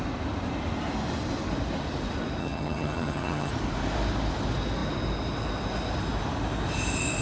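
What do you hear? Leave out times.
Freight train rolling past, a continuous rumble of steel wheels on rail.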